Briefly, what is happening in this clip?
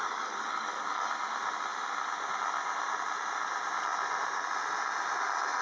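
Model train rolling past on its track.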